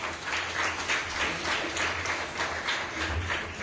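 Audience applauding: a dense patter of many hands clapping at a steady level.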